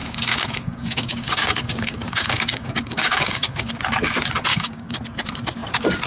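Steel hand tool clicking and scraping against the drum-in-hat parking-brake shoe hardware of a rear wheel knuckle, in short irregular metallic clicks as a spring piece is worked loose.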